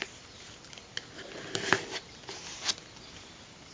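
Plastic card scraping nail polish across a metal nail-stamping plate: about half a dozen short scrapes and clicks, the loudest about two seconds in.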